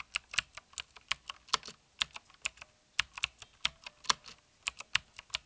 Sound effects > Other mechanisms, engines, machines
Very slow typing on a mechanical keyboard. Recorded using a Pyle PDMIC-78
computer, key, keyboard